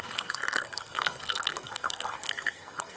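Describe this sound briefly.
Sulfur hot-spring water pouring from a crusted inflow pipe into a bath, splashing and dripping.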